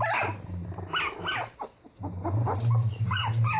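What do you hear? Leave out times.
Four-week-old Prague Ratter puppies yipping in play: a string of short, high-pitched yelps.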